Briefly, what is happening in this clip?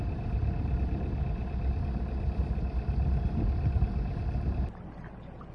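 Wind rumbling on the microphone over a sailboat's engine running steadily while under way.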